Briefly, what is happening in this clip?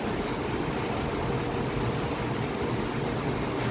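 A ship's wake churning and rushing behind the stern, over a steady low engine hum, with wind on the microphone.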